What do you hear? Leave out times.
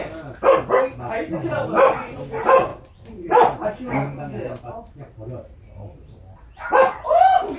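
Dogs barking in short bursts, in two spells.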